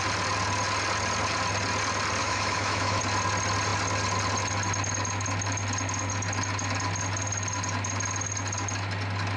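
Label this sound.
milling machine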